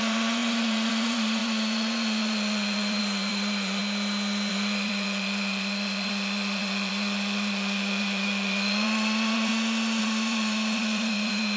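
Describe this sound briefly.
Ryobi electric detail sander running with a steady motor hum and hiss while its pad sands a hard resin egg.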